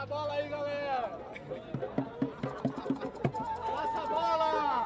Barra, Salvador - Bahia, Brazil - Marijuana March 3
A peaceful legalise marijuana march in Salvador, Brazil.
1 June 2014, ~17:00